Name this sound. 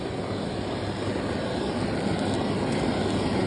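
cooking utensils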